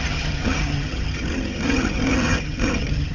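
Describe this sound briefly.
Motocross bike engine heard from an onboard camera, revving up and down again and again as the rider opens and closes the throttle around the track, with a few knocks from the bike over the bumps.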